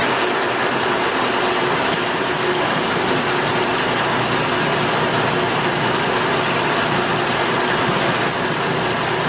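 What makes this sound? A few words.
metal lathe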